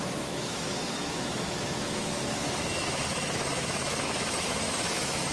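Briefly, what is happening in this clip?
A few knocks and clicks.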